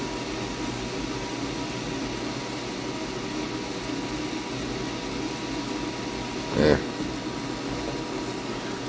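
Steady hiss and sizzle of a high-frequency solid-state Tesla coil's plasma flame, running at about 4.5 MHz and 250 W.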